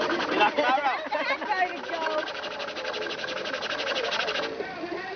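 Several people's voices talking over one another, with a fast, even rattle underneath that stops about four and a half seconds in.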